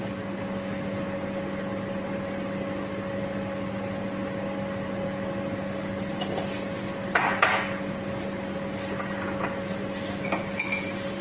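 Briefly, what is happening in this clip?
Scattered clinks and knocks of spice jars and a wooden spoon against a cooking pot.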